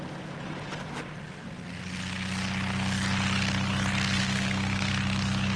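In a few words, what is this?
airplane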